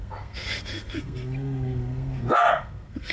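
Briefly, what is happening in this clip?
A dog howling.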